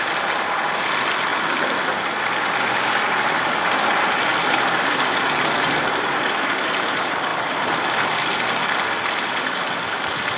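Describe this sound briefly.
Steady rush of running water, like a stream flowing over stones.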